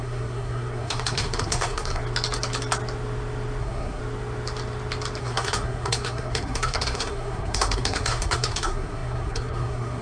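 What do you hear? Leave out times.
Typing on a computer keyboard: quick runs of key clicks broken by short pauses, over a steady low hum.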